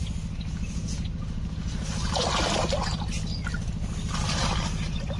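A person wading through shallow water thick with water hyacinth: three bursts of splashing and leaves rustling as he steps through the plants, over a steady low hum.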